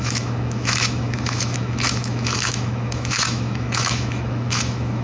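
Stickerless 3x3 speed cube being turned through a Z-perm algorithm (M2 U' M2 U' M' U2 M2 U2 M'), its plastic layers giving about ten faint, irregular clicks as the slices and top face are turned.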